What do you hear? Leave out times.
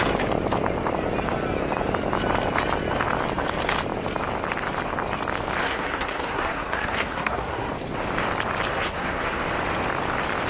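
A bicycle riding over a rough grass and dirt track: a steady rumble of tyres with many small irregular rattles and knocks as the bike bounces over the bumps.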